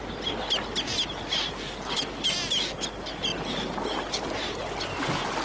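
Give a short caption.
Birds calling: many short, high chirps through a steady background hiss.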